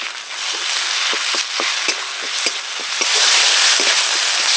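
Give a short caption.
Sliced onions with turmeric and a ginger, cumin and coriander paste sizzling in mustard oil in a metal kadai. They are stirred with a flat metal spatula, which taps and scrapes on the pan many times.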